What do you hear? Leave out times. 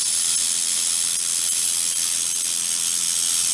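1.5 kW handheld laser welder running continuously along a seam in steel sheet: a steady high hiss from the torch and weld.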